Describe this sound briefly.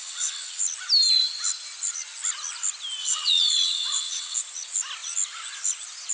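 Countryside ambience: a steady, rapidly pulsing high insect chirr.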